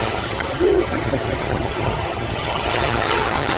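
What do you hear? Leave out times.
Calm small sea waves breaking and washing up a sandy beach.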